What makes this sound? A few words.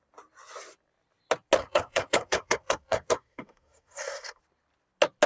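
lead dresser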